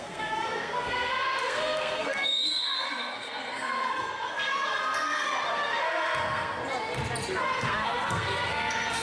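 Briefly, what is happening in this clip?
A basketball bouncing on a hardwood gym floor, under constant overlapping voices of players and spectators, echoing in a large gymnasium.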